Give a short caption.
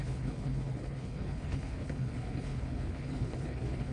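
Car interior noise while driving: a steady low engine and road rumble.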